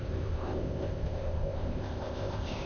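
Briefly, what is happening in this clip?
A fishing boat's engine runs steadily at trolling speed, a constant low drone over the rushing wash of the wake.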